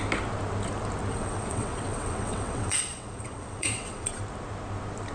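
Metal spoon clinking against a ceramic plate: a few light clicks near the start, then two sharp clinks about three and four seconds in.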